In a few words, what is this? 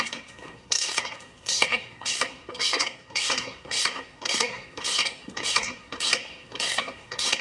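ratchet wrench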